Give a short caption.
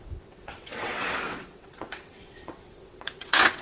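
Cordless power screwdriver driving screws into a dishwasher door panel.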